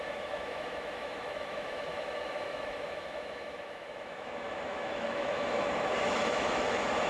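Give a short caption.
Czech Railways class 151 electric locomotive standing with its onboard equipment running: a steady whirring hum at a few fixed pitches.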